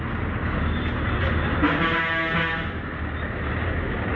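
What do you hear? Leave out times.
A bus's diesel engine running close by, with a steady low rumble.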